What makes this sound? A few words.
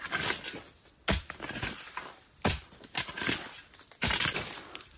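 digging hoe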